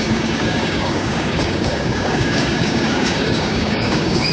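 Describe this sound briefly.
Regional passenger train coaches rolling past along the platform: a loud, steady rumble of wheels on the rails.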